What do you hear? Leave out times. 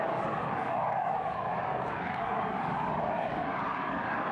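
F/A-18 Hornet's twin jet engines running loud and steady as the fighter flies past overhead.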